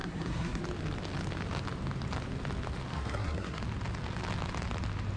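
Rain falling on an open umbrella held overhead: a dense patter of drops over a low, steady rumble.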